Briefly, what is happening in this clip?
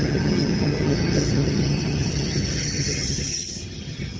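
Grain train of covered hopper cars rolling past close by: a steady heavy rumble of wheels on rail, with high-pitched wheel squeal rising and fading over it.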